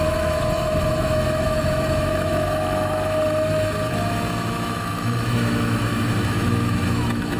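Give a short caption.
BMW R1200GS Adventure boxer-twin motorcycle riding along at steady speed: engine running with tyre and road noise, heard from a camera mounted low by the front wheel.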